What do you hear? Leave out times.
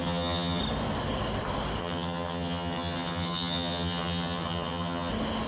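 Night insects, crickets or similar, calling in the woods.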